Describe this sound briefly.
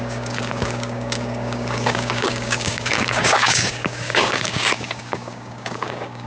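Steady humming of a circulation fan in a grow tent.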